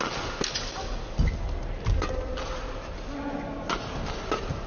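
Badminton rackets striking a shuttlecock in a rally: about six sharp, separate cracks, irregularly spaced, with a few low thuds from players' footwork on the court.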